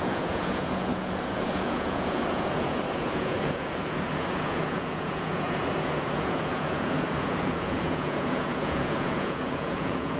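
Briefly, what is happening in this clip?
Montreal Metro MR-73 car running steadily on its rubber tyres, heard from inside the car: a constant loud rush with a steady low hum beneath it.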